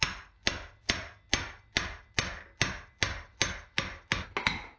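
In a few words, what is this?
hammering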